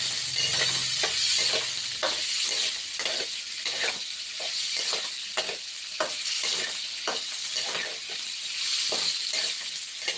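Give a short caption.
Caramelised sugar sauce sizzling and bubbling in a metal pot.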